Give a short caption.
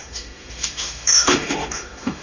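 Scattered faint clicks and metallic knocks of metal parts and hand tools being handled at a small bench vise, with quiet gaps between them.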